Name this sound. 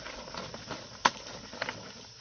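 leaves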